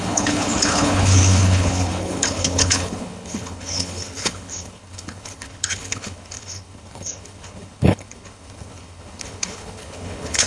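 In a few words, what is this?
handling noise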